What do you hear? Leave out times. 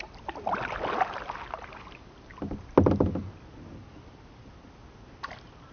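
Knocks and bumps against a plastic kayak's hull.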